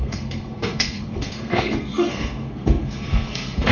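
Scattered light knocks and clicks of objects being handled, several short ones spread across a few seconds.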